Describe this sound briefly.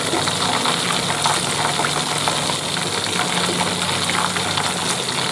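A whole fish deep-frying in a large pot of hot oil.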